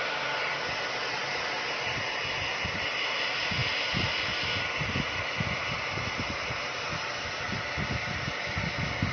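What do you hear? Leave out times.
Handheld hair dryer blowing steadily on a dog's coat: a continuous airy hiss with a faint steady whine, its hiss brightening and dulling a few times.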